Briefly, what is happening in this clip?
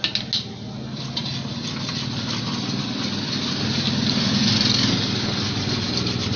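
A brush rubbing and scraping over the solder side of a TV circuit board, cleaning off flux after resoldering.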